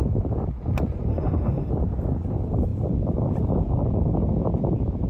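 Wind buffeting a phone microphone with a steady low rumble, broken about half a second in by one sharp strike: a golf iron hitting the ball on a full approach shot.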